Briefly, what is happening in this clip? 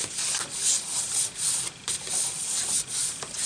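Cardstock cards being handled and slid over a craft mat.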